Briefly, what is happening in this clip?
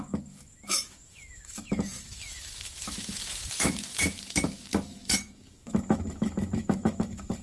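Cleaver chopping on a thick wooden chopping block: separate knocks as it cuts through spring onion.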